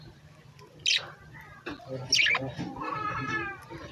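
Caged budgerigars calling: two short, sharp, loud high calls a little over a second apart, then a longer, lower wavering call near the end.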